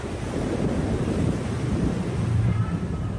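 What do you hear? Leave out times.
Wind buffeting the microphone over the wash of sea water, a dense steady rushing with heavy low rumble.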